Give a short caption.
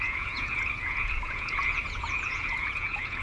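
A dense chorus of frogs croaking continuously in rapid pulses, with short higher-pitched calls standing out a few times.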